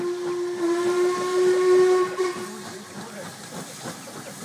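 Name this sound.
steam locomotive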